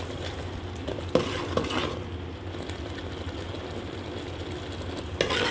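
Steel spoon stirring thick spinach gravy in a pan as it sizzles, over a steady low hum. Two light clinks of the spoon about one and a half seconds in, and a louder bout of scraping near the end.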